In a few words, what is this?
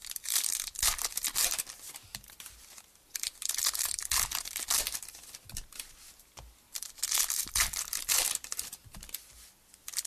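card pack wrapper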